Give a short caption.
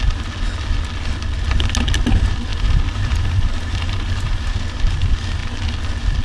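Mountain bike rolling along a dirt and gravel track: tyres crackling over the loose surface over a steady low rumble on the microphone. A few sharp clicks and knocks from the bike.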